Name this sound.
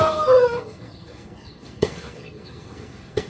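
rooster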